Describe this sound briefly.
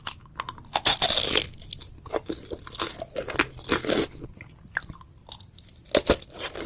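Close-miked biting and crunching of a crisp wafer cone filled with chocolate and topped with candy-coated chocolates.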